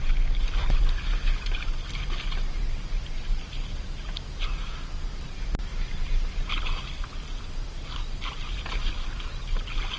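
Water sloshing and splashing around a plastic kayak hull, in short irregular bursts over a steady low rumble.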